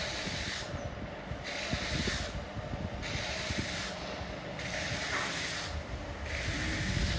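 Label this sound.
trowel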